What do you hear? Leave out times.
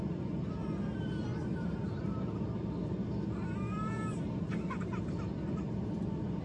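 Steady cabin rumble of an Airbus A320-family airliner on approach: engine and airflow noise with a faint steady whine.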